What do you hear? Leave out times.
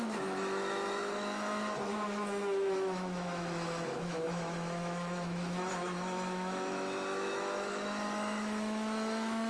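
Renault Clio 3 Cup's 2.0-litre four-cylinder engine heard from inside the cabin, revving up through the gears with sharp drops in pitch at each upshift.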